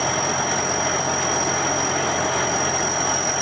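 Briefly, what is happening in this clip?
Rice combine harvester running steadily at work while unloading grain through its auger. A high whine sits over the engine.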